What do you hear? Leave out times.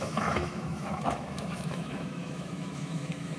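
LiuGong hydraulic excavator's diesel engine running steadily under load as it digs and swings, with several short knocks and scrapes from the bucket working the soil and stones.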